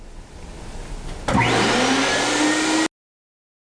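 A silkscreen exposure unit starting up about one and a half seconds in: its vacuum pump spins up with a rising whine over a loud, rushing hiss. The sound cuts off suddenly a second and a half later.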